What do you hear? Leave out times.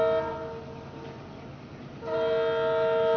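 WDM-3D ALCO diesel locomotive's two-tone horn sounding in repeated blasts.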